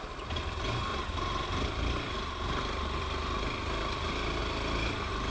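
Honda XR190's single-cylinder four-stroke engine running as the motorcycle is ridden along a rough off-road track, under a heavy, uneven low rumble.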